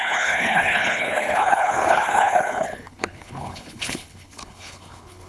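Two Boston terriers growling as they tug over a toy football: one raspy growl lasting about three seconds that stops abruptly, then only faint low sounds and a few clicks.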